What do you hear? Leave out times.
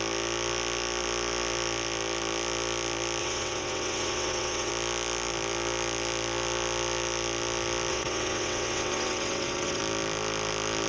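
Single-cylinder Predator 212 mini bike engine held at steady high revs, wavering only slightly up and down, during a stationary burnout with the rear tire spinning in place against the ground.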